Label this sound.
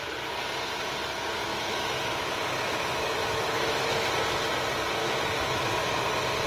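car engine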